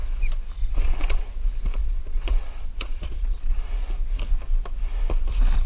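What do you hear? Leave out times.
Footsteps knocking and clicking on the rungs of a steep canopy-walkway ladder as someone climbs it, over a steady low rumble on the microphone, with hard breathing from the climber.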